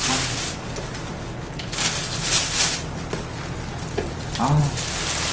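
Plastic bag crinkling as it is handled, in three bursts.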